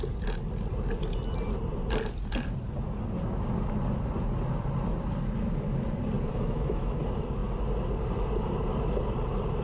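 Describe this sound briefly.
Wind buffeting a bike-mounted action camera's microphone while riding in a race, mixed with a steady rumble from the tyres and road.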